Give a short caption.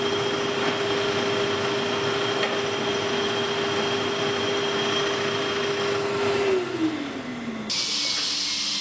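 Drill press boring a wooden disc, with a dust-extraction hose sucking at the bit, running with a steady hum.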